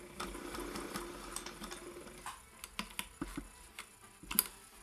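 Singer 404 sewing machine, running on a swapped-in Golden Touch & Sew 620 motor set to slow, stitching through three layers of denim with a steady hum. About halfway in the hum drops away and a few sharp clicks and knocks follow, then the machine runs again briefly near the end.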